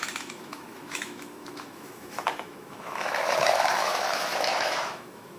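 Clockwork motor of a wind-up toy mouse whirring for about two seconds, then cutting off suddenly, after a few scattered clicks and taps.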